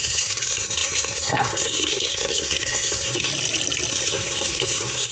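Water running steadily from a tap into a pigeons' drinking container as it fills, with a single knock about one and a half seconds in.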